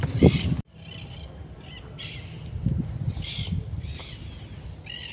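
Birds chirping in a few short calls over a low steady rumble.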